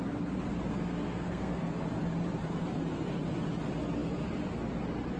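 Steady hum of a shinkansen train standing at the platform, with a couple of low, unchanging tones running through it.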